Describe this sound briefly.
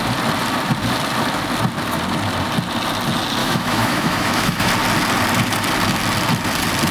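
Heavy rain drumming on a car's roof and windscreen, heard from inside the moving car, over a steady rumble of engine and tyres on the wet road.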